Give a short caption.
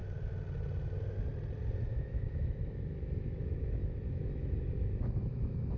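KTM 890 Adventure R's parallel-twin engine running while the motorcycle is ridden, its pitch rising and falling with the throttle, over steady wind and road noise. A few brief knocks come through along the way.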